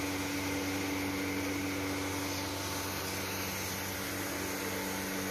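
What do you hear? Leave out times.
Industrial processing machine and its blower running steadily: a continuous electric-motor hum under the rushing air of the blower fan.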